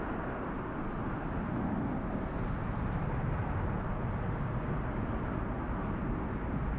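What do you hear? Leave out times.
Jet airliner engine noise: a continuous, loud rumble and rushing hiss as airliners land and roll out on the runway, swelling and easing a little at times.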